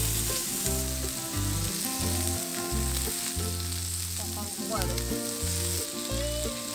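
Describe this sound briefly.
Slices of beef sizzling on the hot plate of an electric multi-grill.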